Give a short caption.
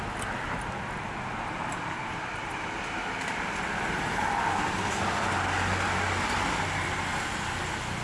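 Road traffic running steadily, with vehicles passing by.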